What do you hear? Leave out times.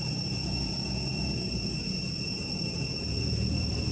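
Steady high-pitched drone of forest insects, unbroken throughout, over a continuous low rumble.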